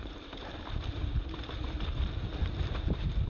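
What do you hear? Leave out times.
Wind buffeting an action camera's microphone on a downhill mountain bike at speed, over the rumble of tyres on a dry dirt trail, with scattered knocks and rattles from the bike over bumps.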